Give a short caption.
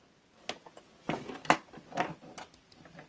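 Handling clatter of a hand vacuum pump and hand tools on a wooden workbench.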